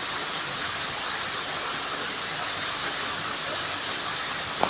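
Steady, even hiss of breezy lakeshore ambience, with one sharp click near the end.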